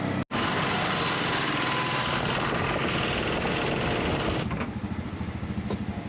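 Tuk-tuk's small engine running under loud road and wind noise while driving. About four and a half seconds in the rushing noise drops away, leaving the engine's even low pulsing as it slows.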